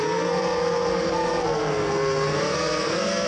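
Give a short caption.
Cobra 2204 2300kv brushless motors and tri-blade propellers of a 5-inch FPV quadcopter whining steadily, the pitch drifting up and down with the throttle, as heard from the camera on the quad.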